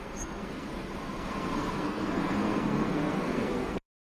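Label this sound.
traffic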